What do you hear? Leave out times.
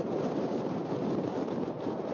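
Steady rush of wind on the microphone over the running noise of a car being driven: engine and tyres on the road.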